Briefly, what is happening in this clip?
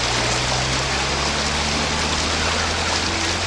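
Steady rush of fast-flowing water in a stream swollen high after heavy rain.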